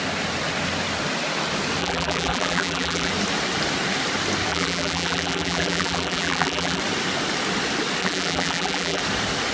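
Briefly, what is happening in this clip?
Shallow rocky creek running over stones: a steady, even rush of rippling water.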